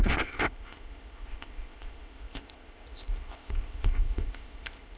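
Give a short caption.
Scattered clicks and knocks of a helmet-mounted action camera being jostled as the rider climbs onto a dirt bike.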